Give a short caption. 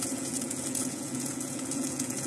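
Sardines in tomato sauce simmering in a stainless steel pot, bubbling and sizzling over a steady low hum.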